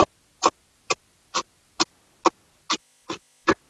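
Kitchen knife chopping shredded red cabbage on a cutting board: steady, evenly spaced knife strokes, about two a second.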